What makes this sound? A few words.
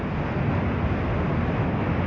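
ocean waves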